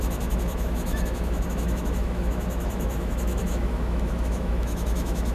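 Colored pencil scratching quietly across sketchbook paper as an area of the drawing is shaded in, over a steady low hum.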